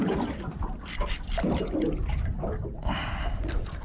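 Water sloshing and trickling around a small boat's hull in irregular splashes, with a hissy rush about three seconds in.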